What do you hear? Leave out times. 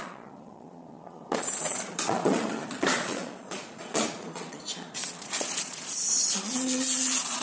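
Clear plastic wrapping crinkling and polystyrene foam packing rubbing and creaking as a sandwich maker is worked out of its foam inserts. The sounds come irregularly.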